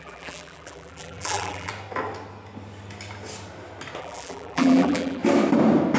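Scattered knocks and taps from a toddler handling an upturned wooden chair, quiet at first, with a louder run of knocks from about four and a half seconds in.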